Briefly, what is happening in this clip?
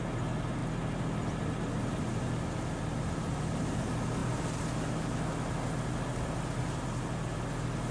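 A steady, low engine hum with a few unchanging low tones, under a hiss that swells and fades.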